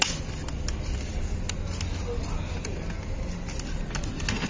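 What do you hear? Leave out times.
Irregular plastic clicks and taps of fingers pressing on the keys and keyboard edges of a white ASUS netbook, over a low background rumble.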